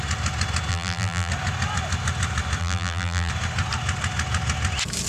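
Heavy diesel engine of an armoured tracked vehicle running, a low, rapid, even throb. It breaks off suddenly near the end.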